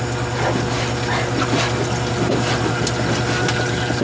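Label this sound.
rooster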